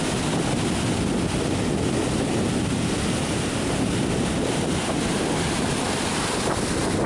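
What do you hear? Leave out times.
Ocean surf breaking and washing steadily, with wind buffeting the microphone.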